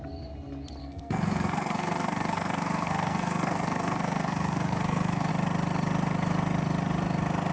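Small outboard motor on a skiff, running steadily under way and heard close up from aboard. It cuts in suddenly about a second in, after faint quiet shoreline ambience.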